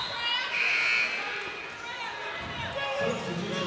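Basketball gym ambience at a stoppage in play: faint voices of players and spectators echoing in the hall, with a basketball bouncing on the hardwood floor.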